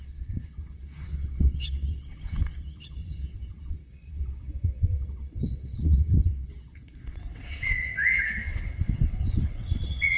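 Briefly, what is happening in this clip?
Low rumbling with thumps throughout.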